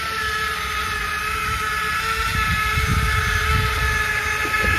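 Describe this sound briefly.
Electric motors of remote-control toy excavators whining steadily as one drives on its tracks and moves its arm.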